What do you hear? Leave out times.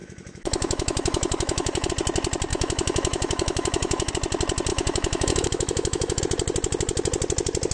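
Single-cylinder water pump engine running steadily with a fast, even beat.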